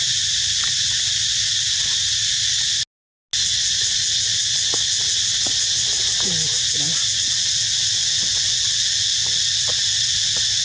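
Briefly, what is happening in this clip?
Steady, high-pitched insect chorus droning without a break, with a few faint short calls in between.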